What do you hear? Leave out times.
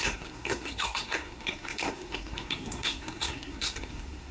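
Eating sounds of a braised pork hock being bitten and chewed.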